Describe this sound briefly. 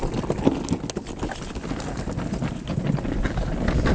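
Walking with a handheld camera: footsteps and handling rub, with a steady rumbling clatter and many small knocks.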